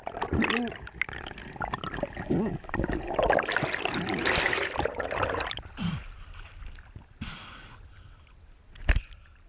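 Water churning and bubbling around an underwater action camera as a diver moves up through the water. About six seconds in the camera breaks the surface, and the sound drops to quieter water lapping, with one sharp knock or splash about nine seconds in.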